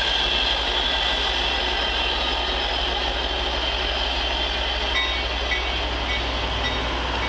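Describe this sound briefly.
Freight trains passing: the low rumble of diesel locomotives and rolling cars dies away over the first two-thirds.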